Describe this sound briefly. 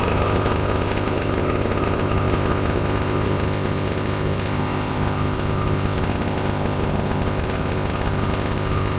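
Mini bike's small single-cylinder engine running hard on a test pass, with a freshly enlarged main jet in its 22 mm carburetor after running lean.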